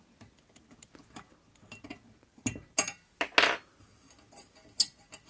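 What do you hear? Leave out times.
Vintage brass blowlamp burning steadily with an even rushing noise.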